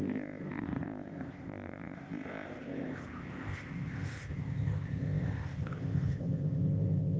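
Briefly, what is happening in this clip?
Subaru Impreza WRX's turbocharged 2.0-litre flat-four engine revving up and down again and again as the car drifts, its pitch swinging with each blip of the throttle.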